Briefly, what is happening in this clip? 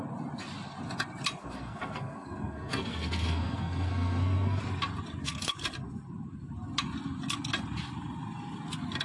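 Old cylinder sleeve being drawn out of a Mahindra Bolero Pickup engine block with a screw-type sleeve puller: irregular clicks and creaks of the puller being turned and the sleeve scraping up its bore, over steady workshop noise.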